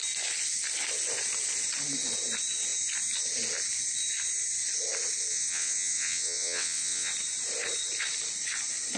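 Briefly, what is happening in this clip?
Footsteps of someone walking over grass and dry leaves, with irregular crunches, clicks and soft knocks, over a steady high hiss.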